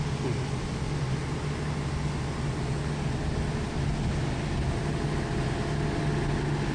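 Generator engine running with a steady drone that grows a little louder from about halfway through, over the churning of shrimp-pond paddlewheel aerators.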